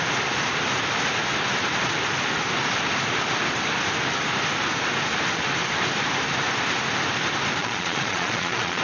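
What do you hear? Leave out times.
Steady, loud mechanical din of power looms running in a weaving shed, a dense, even clatter with no single beat standing out.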